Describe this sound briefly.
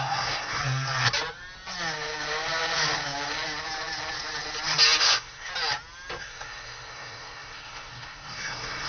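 Small cordless rotary tool spinning against a corroded terminal tab, cleaning the tarnish off it; its motor whine dips and rises in pitch as it is pressed on and eased off, with two short pauses.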